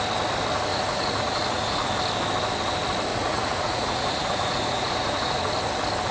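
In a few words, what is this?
cricket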